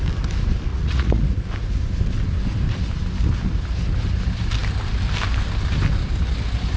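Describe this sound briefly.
Wind buffeting a GoPro HERO8's microphone: a steady low rumble, with a few faint clicks and knocks scattered through it.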